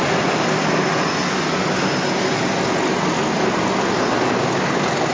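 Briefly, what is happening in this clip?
PeruRail train passing close by, its diesel locomotive and passenger carriages making a steady rumble of engine and wheels on the track.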